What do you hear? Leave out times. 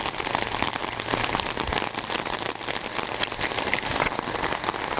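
Heavy rain pouring steadily, pattering on an umbrella overhead.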